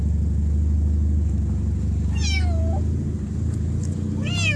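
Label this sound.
kitten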